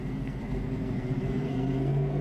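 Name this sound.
car exhaust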